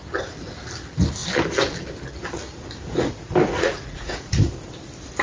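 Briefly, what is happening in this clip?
Close-up eating sounds: biting and chewing corn on the cob and African pear (ube), as a string of soft, irregular crunches and mouth clicks.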